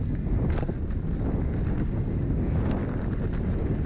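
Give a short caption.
Wind buffeting an action camera's microphone during a fast mountain bike descent on a dirt trail: a steady heavy rumble, with tyre noise and scattered sharp clicks and rattles from the bike over the bumps.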